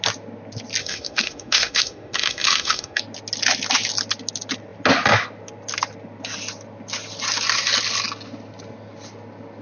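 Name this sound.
card pack wrapper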